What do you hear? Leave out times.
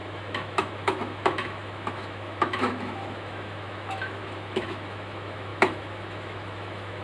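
A metal spatula clinking and scraping against an enamel pot while stirring a thick simmering sauce.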